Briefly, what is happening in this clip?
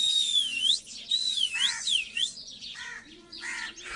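Rose-ringed parakeet calling.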